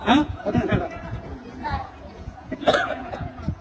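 A few short bursts of people's voices, brief utterances with quieter gaps between them.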